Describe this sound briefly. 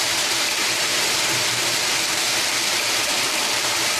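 Spring (slinky) being shaken side to side by hand while stretched along a tabletop, its coils sliding and scraping on the surface in a loud, steady hiss.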